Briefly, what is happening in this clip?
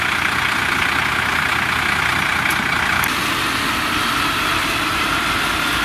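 Fire engines' diesel engines running at a fire scene.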